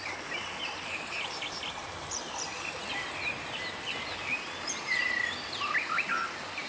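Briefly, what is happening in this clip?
Shallow river water rushing and gurgling steadily over rocks, with several birds chirping and calling over it in short, quick notes.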